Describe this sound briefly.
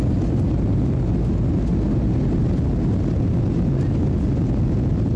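Airbus A320 engines at takeoff thrust, heard inside the cabin as a loud, steady low roar through the takeoff roll and lift-off.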